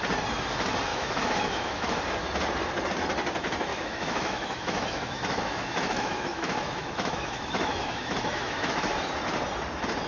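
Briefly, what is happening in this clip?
BNSF freight train cars rolling past, steel wheels clacking steadily over the rail joints in a continuous loud rumble.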